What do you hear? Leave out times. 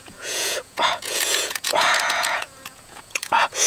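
Knife blade scraping and prying at a closed oyster's shell: a run of short, rasping scrapes with a few sharp clicks between them.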